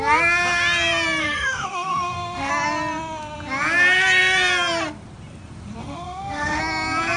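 Domestic cats in a face-off, yowling at each other: a run of long, drawn-out wavering howls one after another, sometimes overlapping, easing off briefly about five seconds in before rising again.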